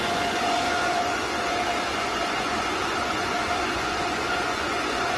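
Overhead car-wash dryer blowers running: a steady rush of air with a steady high whine, the drying stage of a touchless automatic wash.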